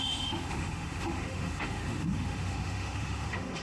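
JCB 3DX backhoe loader's diesel engine running steadily under load while the backhoe arm swings a full bucket, with a short thud about halfway through.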